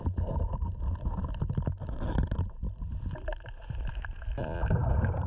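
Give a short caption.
Underwater sound from a submerged camera while snorkelling: muffled water noise with many small crackles and clicks throughout.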